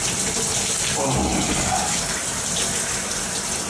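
Overhead rain shower head spraying a steady stream of water onto a person's back and head. About a second in, a brief low vocal sound rises over the spray.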